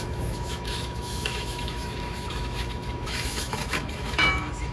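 Soft rustling and scraping of paper and a kraft cardboard jewelry card being handled and folded, with one sharp tap about four seconds in.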